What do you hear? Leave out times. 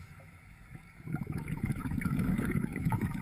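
Scuba diver breathing through a regulator underwater.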